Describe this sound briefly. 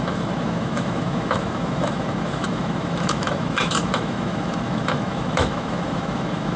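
Screwdriver tightening screws on a pickup's engine air filter housing.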